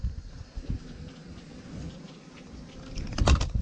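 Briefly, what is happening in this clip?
Wind rumbling on the microphone, with a handful of sharp clicks and knocks from hands handling the fish and gear.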